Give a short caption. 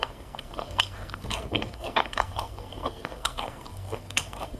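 Close-up chewing and crunching of crispy deep-fried pork mesentery (chicharon bulaklak), with many small crackles in quick succession.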